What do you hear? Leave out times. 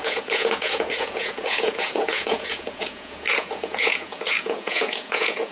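Ratchet wrench clicking in rapid, even strokes as a bolt, most likely an ignition coil's hold-down bolt, is tightened on a Nissan VQ35DE V6.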